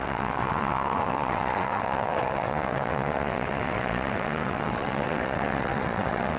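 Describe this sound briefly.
Street traffic: vehicles passing on a city street, the noise swelling and easing a few times as they go by.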